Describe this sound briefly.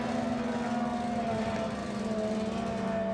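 Outboard motors of 850cc-class race boats running flat out: a steady high-revving drone.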